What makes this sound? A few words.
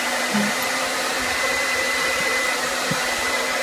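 hair dryer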